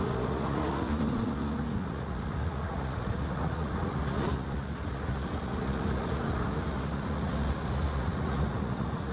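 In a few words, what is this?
car engine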